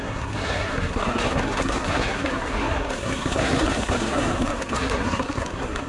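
A Votec 29er mountain bike being ridden along a rough trail: a steady rush of wind on the microphone over low rumbling tyre noise, with scattered rattling clicks from the bike over the ground.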